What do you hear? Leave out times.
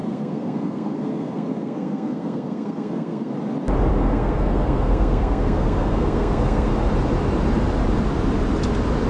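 Steady in-flight noise inside an Airbus A330-based Voyager tanker: an even rush of air and engines with no distinct tones.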